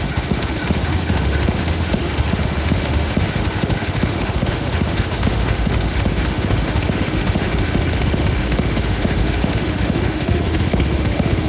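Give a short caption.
1937 Maytag Model 92 single-cylinder two-stroke gasoline engine running at a steady speed, firing rapidly and evenly while it belt-drives a small water pump.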